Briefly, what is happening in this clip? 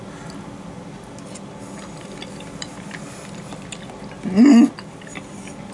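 A person eating a rice bowl with chopsticks.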